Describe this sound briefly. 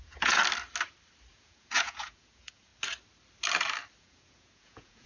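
Clear plastic clamshell packaging being handled and put down: several short bursts of plastic rustling and clatter with a few clicks.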